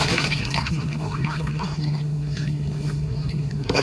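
Water splashing and trickling: a splash at the start, then small drips and trickles.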